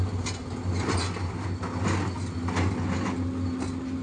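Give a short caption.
Komatsu PC210 LC excavator's hydraulic rock breaker hammering rapidly on stone over the steady drone of its diesel engine.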